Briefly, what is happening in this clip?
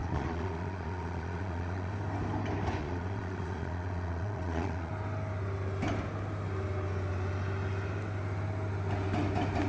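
Liebherr R 954 excavator's diesel engine running steadily, with its hydraulic breaker hammering in several short spells of rapid blows and a few single knocks.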